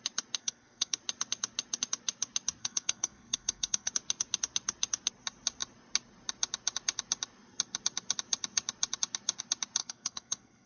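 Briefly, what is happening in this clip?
ROCCAT Burst Pro Air gaming mouse's rubberized scroll wheel being rolled, ticking through its notches in rapid runs of clicks with short pauses between them.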